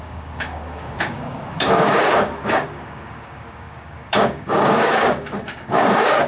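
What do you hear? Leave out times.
Starter motor of a Sears ST/12 garden tractor cranking the engine in repeated short bursts that grow longer.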